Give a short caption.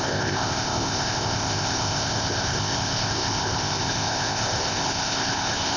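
Motor and propeller of a radio-controlled Pilatus model floatplane running as it taxis on the water.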